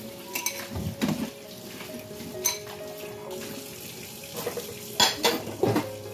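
Kitchen tap running while plates are rinsed and clink against each other and the wire dish rack. There are several sharp clinks, the loudest about five seconds in.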